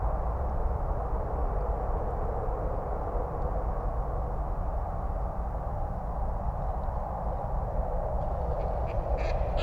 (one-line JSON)
{"title": "Berlin, NSG Bucher Forst - Bogensee, forest pond ambience", "date": "2021-02-28 18:30:00", "description": "(remote microphone: AOM5024/ IQAudio/ RasPi Zero/ LTE modem)", "latitude": "52.64", "longitude": "13.47", "altitude": "54", "timezone": "Europe/Berlin"}